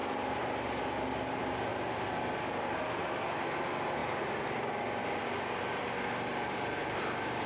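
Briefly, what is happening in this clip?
Charcoal briquette-making machinery running steadily: a loud, continuous mechanical drone with a few held whining tones over it.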